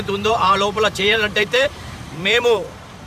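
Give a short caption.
A man speaking, in phrases with short pauses between them.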